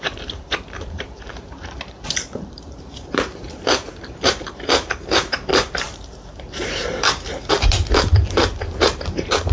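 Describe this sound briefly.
Close-miked eating: chewing and crunching on rice, kimchi and side dishes, with many small clicks of chopsticks and spoon.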